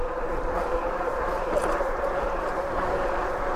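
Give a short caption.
Himiway Zebra fat-tire e-bike rolling fast downhill: a steady hum from the tires and drive over a constant rush of wind on the microphone.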